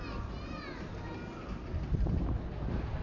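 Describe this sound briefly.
Outdoor square ambience of people's voices.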